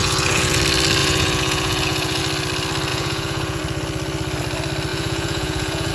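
Motorcycle engine idling steadily with an even, rapid pulsing beat.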